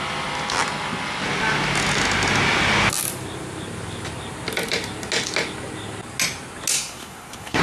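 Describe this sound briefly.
Workshop power-tool work. Light clicks and knocks of hands handling a sheet-metal box and its wiring come first.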